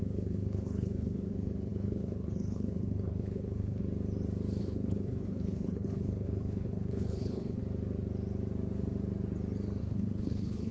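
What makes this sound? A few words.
motor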